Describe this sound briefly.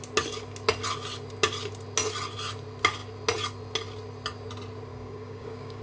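Whole spices sizzling in butter and oil in a metal kadai over a steady low hum.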